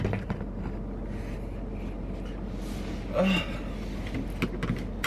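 Steady hum and hiss inside a car's cabin, with a few light clicks and knocks as things are handled and a brief vocal sound about three and a half seconds in.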